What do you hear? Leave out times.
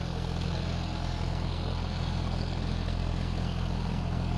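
John Deere 5050D tractor's three-cylinder diesel engine running steadily under load, driving a rotavator through deep mud.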